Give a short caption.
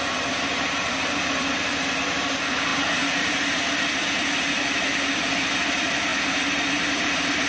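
Band sawmill running steadily, its motor and band blade making a continuous machine noise.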